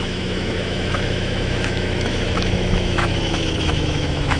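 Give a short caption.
2024 Toyota Land Cruiser Prado's engine running low and steady as the SUV crawls slowly over sandstone.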